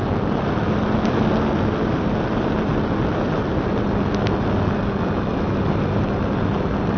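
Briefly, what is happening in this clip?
Motor and propeller of a Precision Aerobatics Extra 260 electric radio-controlled model plane in flight, heard from a camera mounted on the plane and mixed with loud rushing airflow.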